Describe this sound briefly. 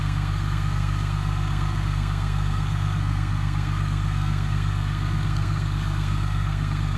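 Heavy construction machine's diesel engine running steadily, a deep even engine note that hardly changes.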